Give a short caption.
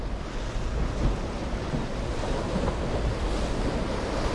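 Ocean surf breaking, with wind noise on the microphone and boat engines running as the boats push through the waves.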